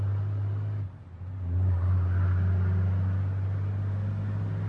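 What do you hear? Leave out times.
Heavy diesel truck engine pulling hard, heard from inside the cab.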